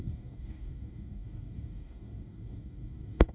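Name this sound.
room noise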